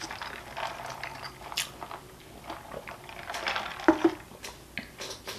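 Close-miked chewing of a mouthful of Wendy's Baconator (beef patties, cheese and bacon): irregular wet mouth clicks and smacks. About four seconds in come two short, louder knocks.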